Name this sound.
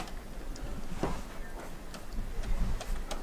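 keyboard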